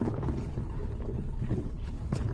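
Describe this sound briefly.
Wind buffeting the camera microphone as a steady rumble, with scattered knocks and rattles as the bike rolls over rocks and driftwood.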